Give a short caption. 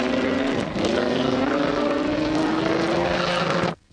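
Autocross race car engines revving and accelerating on a dirt track over a steady low engine drone.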